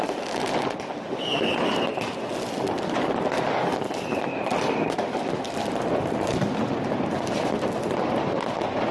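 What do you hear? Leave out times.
Fireworks and firecrackers going off nonstop, many at once, a dense crackle of bangs and pops.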